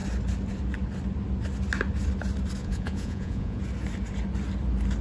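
A folded A4 paper origami boat being pressed and shaped by hand: faint paper rustling and crinkling, with one sharper crinkle about two seconds in, over a low steady hum.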